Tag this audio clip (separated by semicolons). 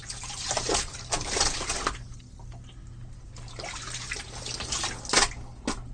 spatter; squelch; wet; squish; splatter